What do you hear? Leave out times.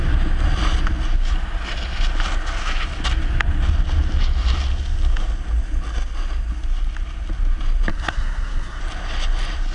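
Wind rumbling on a pole-mounted GoPro Hero 3's microphone while a snowboard slides and scrapes over snow, with scattered clicks.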